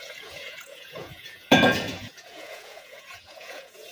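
Wooden spoon stirring and scraping wet fried masala in a clay cooking pot. About two seconds in comes one loud metallic clank of a steel vessel, ringing briefly.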